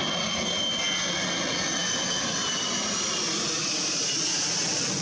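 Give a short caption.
Four Soloviev D-30KP turbofans of an Ilyushin Il-76 at takeoff power as it lifts off and climbs past.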